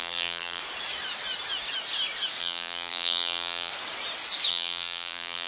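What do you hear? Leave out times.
Wind chimes ringing on and off.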